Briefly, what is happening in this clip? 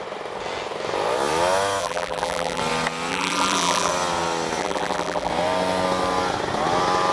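Several small two-stroke moped engines running and passing by, their pitch rising and falling as they rev.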